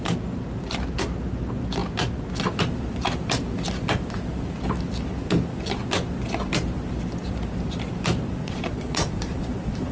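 Glossy basketball trading cards being flipped through by hand one at a time, each card sliding off the stack with a faint, sharp click; the clicks come irregularly, about one or two a second.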